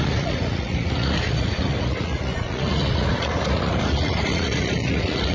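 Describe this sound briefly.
Small single-cylinder motorcycle engine running, a steady low rumble, with wind buffeting the microphone.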